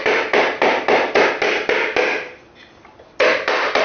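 Ball-peen hammer tapping a whole coconut's shell in quick, even blows, about four a second, cracking it all around to loosen the shell from the meat. The tapping stops for about a second past the middle, then starts again.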